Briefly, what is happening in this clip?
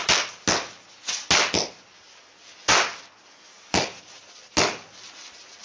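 Firecracker going off on the ground: a short crackling hiss as it burns.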